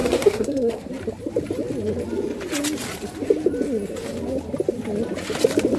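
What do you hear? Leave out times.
Domestic pigeons cooing steadily and repeatedly, the courtship cooing of a pair being mated in a loft box. A few brief knocks come through over the cooing.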